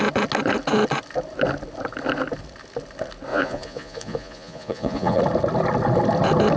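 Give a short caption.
Scuba diver breathing through a regulator underwater.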